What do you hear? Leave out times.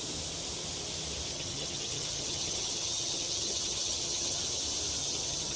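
A chorus of cicadas singing.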